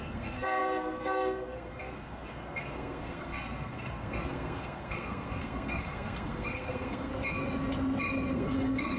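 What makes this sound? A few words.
train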